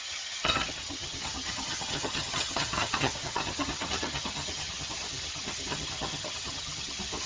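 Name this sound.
cheese grater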